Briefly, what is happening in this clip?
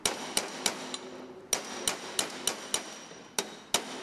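Hammer blows on a steel drift driving the bearings out of a 1985 Rolls-Royce Corniche water pump housing.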